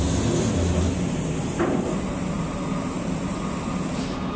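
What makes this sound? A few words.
truck engine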